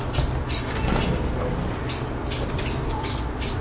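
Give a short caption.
Caged pet finches calling.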